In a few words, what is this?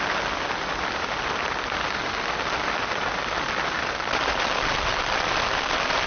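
rain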